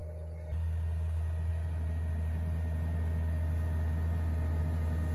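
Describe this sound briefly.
Large farm tractor's diesel engine running steadily under load as it pulls a strip-till drill sowing rapeseed, with a steady whine over the engine hum.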